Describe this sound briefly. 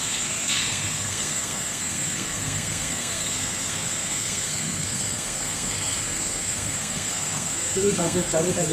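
FY800J heated-blade fabric slitter rewinder running steadily, a constant hiss with a faint high-pitched whine as it slits woven label tape onto rows of narrow rolls.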